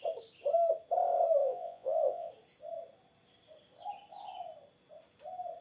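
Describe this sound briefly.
Spotted dove cooing repeatedly.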